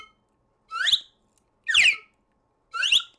Sound effects > Objects / House appliances
TOONWhis-Blue Snowball Microphone, CU Slide, Spedup Nicholas Judy TDC
Spedup slide whistles.